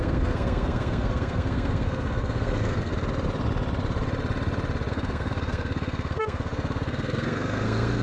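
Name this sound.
motorcycle engine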